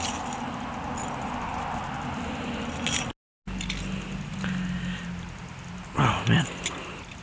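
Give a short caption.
Steel chain jangling and clinking in scattered bursts as it is handled and wrapped around a wooden post to anchor a raccoon trap.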